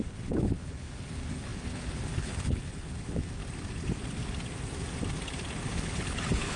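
Antique farm tractor engines running at low speed as the tractors drive past in a line, a steady low rumble with scattered short knocks. A rushing hiss builds from about one and a half seconds in and stops abruptly near the end.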